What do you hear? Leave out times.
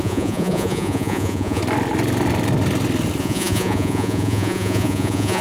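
TrailMaster MB200 minibike's small single-cylinder four-stroke engine running under way. The engine speed changes a few times as the throttle is worked.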